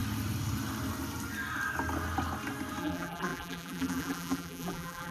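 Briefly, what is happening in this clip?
Water running and splashing in a stainless steel sink as tilapia are washed and scraped by hand.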